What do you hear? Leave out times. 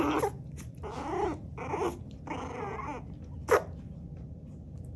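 Two Yorkshire terrier puppies growling and whining while they play-fight.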